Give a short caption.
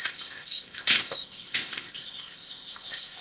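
Many newly hatched chicken chicks peeping continuously in high, rapid chirps, with a few sharp knocks in between.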